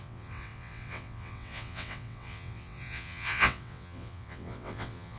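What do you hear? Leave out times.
Painter's tape being peeled off watercolour paper: a quiet, drawn-out ripping with scattered sharper ticks.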